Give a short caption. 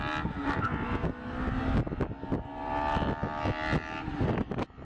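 Toyota Corolla AE111 with a swapped naturally aspirated 2ZZ-GE 1.8-litre engine and a 63 mm exhaust accelerating hard, its revs climbing and dropping through gear changes.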